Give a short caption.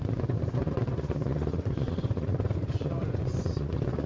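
Steady low rumble of wind buffeting an action camera's microphone while walking, fluttering rapidly with no pauses.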